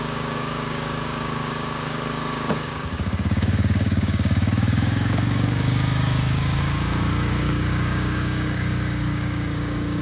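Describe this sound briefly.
A small engine.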